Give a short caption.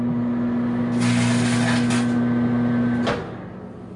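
Over-the-range microwave oven: a button beep.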